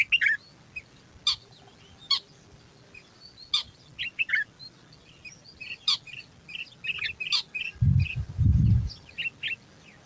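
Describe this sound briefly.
White-eared bulbuls chirping at the nest: many short, high chirps.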